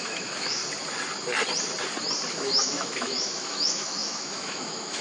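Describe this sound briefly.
Insects chirping steadily.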